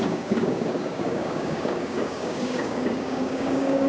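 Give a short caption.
Nankai 'Rinkan' limited express train pulling out of the station and passing along the platform. It grows steadily louder as it gathers speed, with its wheels clacking over the rail joints.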